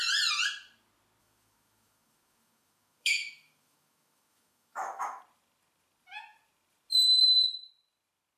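Congo African grey parrot whistling and calling in separate bursts. First comes a warbling whistle, then a few short sharp calls and a quick chirp, and near the end one long steady whistle, the loudest of them.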